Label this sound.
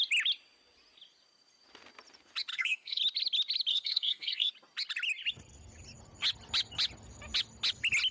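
bulbul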